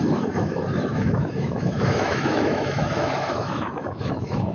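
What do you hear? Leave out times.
Passenger train running along the track: a steady, uneven rumble with no clear rhythm.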